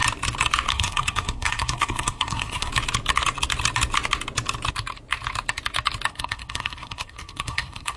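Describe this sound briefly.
Steady, fast typing on a computer keyboard.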